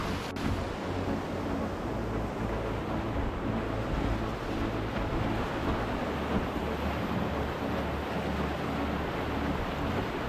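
Whitewater rushing loudly and steadily through a shallow, rocky rapid, heard from a kayak running it.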